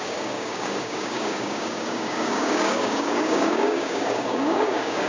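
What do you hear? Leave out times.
A pack of BriSCA F1 stock car engines racing past, revving and lifting as they go round the bends.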